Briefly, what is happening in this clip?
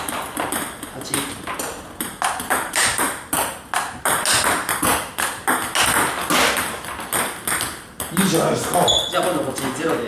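Table tennis rally.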